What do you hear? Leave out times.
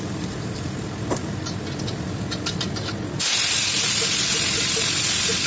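Garlic frying in a wok with a spatula clicking and scraping against the pan.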